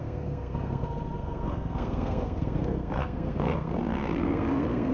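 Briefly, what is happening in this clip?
Dirt bike engine being ridden hard, revving up and dropping back again and again as the rider accelerates out of corners and shifts.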